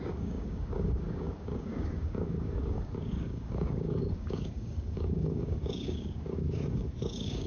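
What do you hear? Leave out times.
Domestic cat purring steadily while its belly is rubbed.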